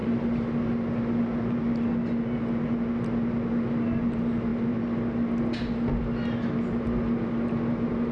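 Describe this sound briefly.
Steady loud machine hum holding one low, even tone, with a few short crunches of a crunchy corn dog being chewed.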